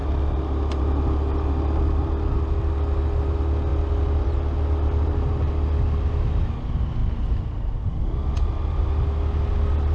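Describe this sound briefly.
Yamaha Street Rally scooter's single-cylinder engine running while riding along a road, its note shifting as the throttle opens and eases a few times. Heavy wind rumble on the microphone lies under it.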